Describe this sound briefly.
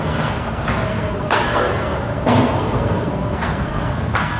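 Ice hockey practice.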